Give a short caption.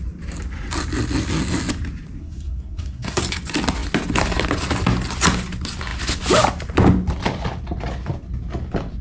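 GoPro Hero10 Black box and packaging being opened and handled: irregular rustling, tearing and scraping of plastic and cardboard, broken by sharp thunks of things knocked or set down on a desk.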